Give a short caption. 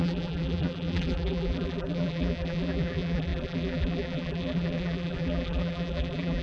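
Steady rush of airflow around the cockpit of an L-23 Blaník two-seat glider in flight, an even noise with no engine.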